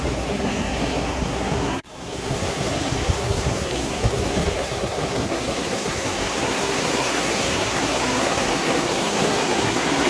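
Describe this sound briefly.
Rushing whitewater in a man-made slalom channel: a steady rush of fast water pouring through the concrete course.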